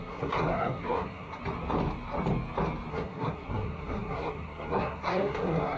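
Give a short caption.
A metal hand scraper scraping and tearing loose paper joint tape off a drywall ceiling seam in irregular strokes, with paper ripping and bits of joint compound breaking away. The tape is peeling off a weathered, failed seam.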